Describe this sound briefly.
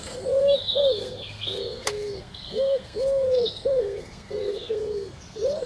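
Forest birdsong.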